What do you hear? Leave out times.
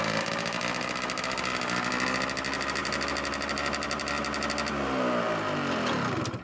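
Small utility truck's engine running, its pitch rising and falling with the throttle.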